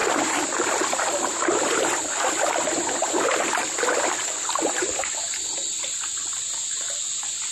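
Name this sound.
wading footsteps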